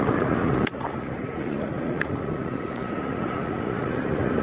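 Western Star semi truck's diesel engine idling, a steady running noise with a thin steady whine above it. A sharp click about a second in, after which the sound is slightly quieter.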